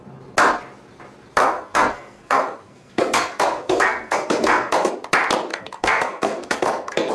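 A slow clap from a small group of people: single claps spaced about a second apart at first, then from about three seconds in quickening into faster, overlapping applause.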